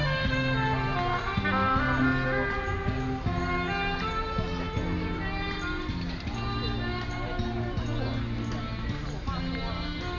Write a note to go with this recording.
Walking in the park, Traffic sound, play basketball, fountain, Childrens play area, Saxophone show, Binaural recordings, Sony PCM D100+ Soundman OKM II